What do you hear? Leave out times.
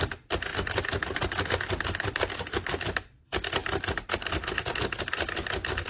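Bennett type-cylinder typewriter being speed-typed.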